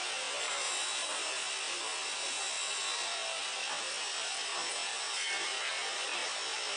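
Steady background hiss, with a few faint rustles and soft taps as hands scoop shredded vegetable filling into a folded samosa pastry sheet.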